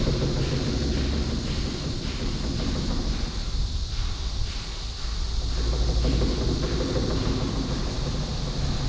Sec., Zhongshan W. Rd., Xinwu Dist. - Viaduct construction
Viaduct construction, traffic sound, Cicada cry, birds sound
Taoyuan City, Taiwan, 26 July 2017